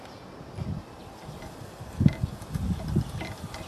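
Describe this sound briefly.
Small electric garden-railway locomotive (Märklin Maxi test engine) running along the track, its motor and gearing whirring steadily with the wheels on the rails.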